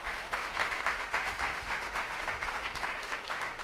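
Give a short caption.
Audience applauding.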